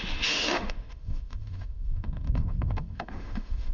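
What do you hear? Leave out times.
DeWalt cordless driver driving screws into a wooden block in three short bursts, its motor whine rising and falling with each, over a steady low rumble.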